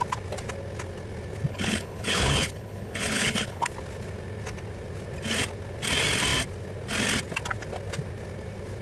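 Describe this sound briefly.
Sewing at a Juki industrial sewing machine: short irregular runs of stitching and fabric handling sounds.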